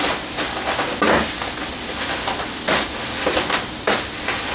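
A few short, sharp knocks of kitchen things being handled at a counter, with faint rustling between them; the first, about a second in, is the loudest.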